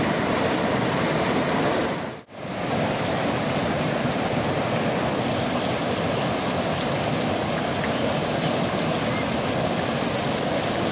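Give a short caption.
Steady rushing outdoor noise, even throughout.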